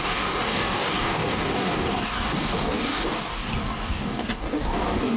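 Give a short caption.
Battery-powered StrikeMaster ice auger drilling into lake ice: a loud, steady whir of the motor and the blades cutting.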